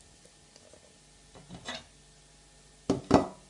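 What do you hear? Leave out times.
Hard knocks and thunks as a plastic dog bowl stand and a ceramic plate are handled and set down on a wooden surface.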